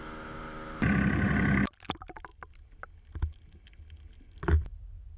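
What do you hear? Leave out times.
Boat motor running at speed with a steady hum and the rush of water and wind.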